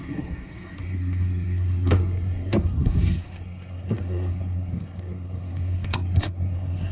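A tow truck's engine running steadily, its hum growing louder about a second in, with a few sharp clicks from the car's controls and door.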